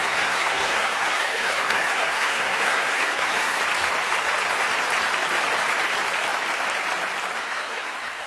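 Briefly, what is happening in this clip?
Audience applauding steadily, an even clatter of many hands clapping.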